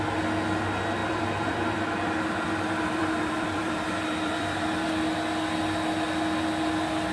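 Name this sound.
vacuum cleaner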